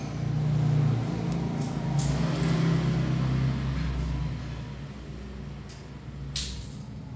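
A low vehicle engine hum that swells and then fades over several seconds, with one sharp click about two-thirds of the way through.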